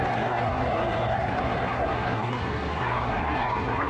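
Ballpark crowd: many spectators' voices calling out and talking at once, a steady din with nobody's words standing out.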